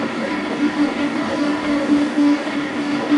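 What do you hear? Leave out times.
FlashForge Creator X 3D printer running a print.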